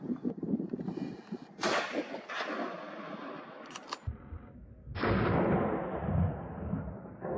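Two hunting gunshots about three and a half seconds apart, the second the louder, each sharp crack trailing off into a long echo.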